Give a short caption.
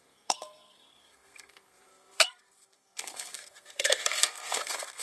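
Aluminium Trangia 27 cookset parts being stacked together. There is a ringing metal clink.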